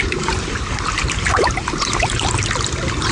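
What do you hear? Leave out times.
Water lapping and trickling, with many small irregular splashes and ticks over a low, steady rumble.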